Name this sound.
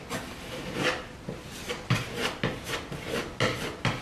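hand scraper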